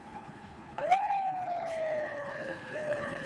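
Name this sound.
fire engine siren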